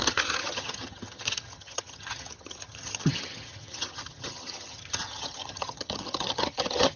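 Packaging crinkling and rustling as it is handled, in irregular bursts.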